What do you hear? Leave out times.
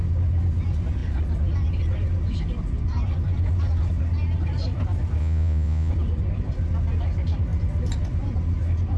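Tour boat's engines running at cruising speed, a loud, steady low rumble heard from inside the passenger cabin.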